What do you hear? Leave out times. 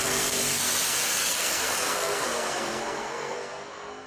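Pro Stock drag racing truck's V8 engine at full throttle as it runs down the drag strip.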